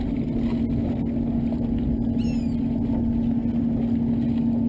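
Boat motor running at a steady idle, a low hum that holds one pitch. A brief, faint, high falling squeak about two and a half seconds in.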